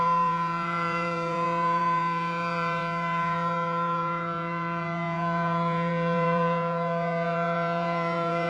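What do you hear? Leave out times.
ACA Allertor 125 rotating warning siren sounding a steady full-alert tone, holding one pitch throughout.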